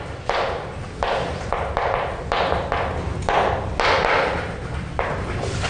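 Chalk writing on a blackboard: about a dozen sharp taps of the chalk against the board, each followed by a short scratchy stroke.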